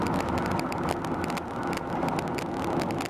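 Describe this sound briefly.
Steady hum of a vehicle engine running, with no sharp events.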